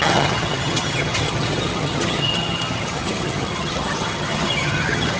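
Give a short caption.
Outdoor ambience.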